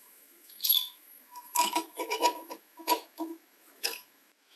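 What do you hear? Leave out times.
Hand work on small metal parts in a workshop.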